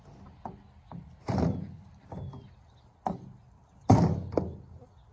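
Wheelbarrow being knocked and shaken on its side to empty out a load of cow manure, then set back down: a string of knocks and thumps, the two loudest about one and a half and four seconds in, each with a short rattle.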